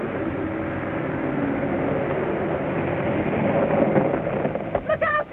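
An old touring car's engine running as it draws nearer: a steady, rough noise that grows slowly louder for about five seconds.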